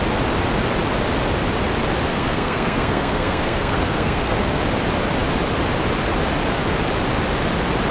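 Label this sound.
radio static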